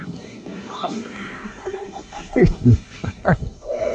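A person laughing in several short bursts in the second half, ending in a spoken word.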